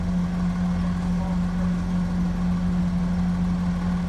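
Garbage truck's diesel engine idling steadily, a constant low drone.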